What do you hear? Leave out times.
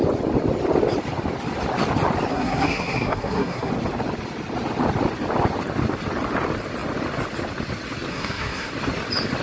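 Freight train passing close alongside at speed on the next track.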